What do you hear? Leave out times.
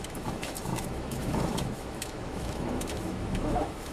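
Cabin noise of a 1993 Chevy Corsica on the move: a low, steady hum from its small four-cylinder engine and the road, with scattered light ticks and rattles.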